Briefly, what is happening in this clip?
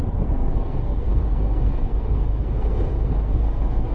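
Motorcycle riding along a road: a loud, steady rumble of wind on the microphone mixed with engine and road noise.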